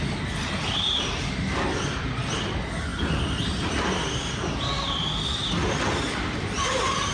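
Electric motor of a Losi 22 SCT 1/10 RC short-course truck whining, its pitch rising and falling as it accelerates and lets off around the track, with a brief knock about five and a half seconds in.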